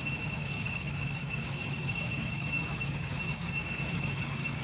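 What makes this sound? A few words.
insects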